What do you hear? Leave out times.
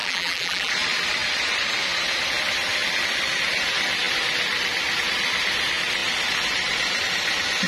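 Sawmill saw running steadily through a large teak log, a constant noise with a high steady whine.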